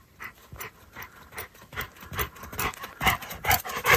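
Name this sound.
dog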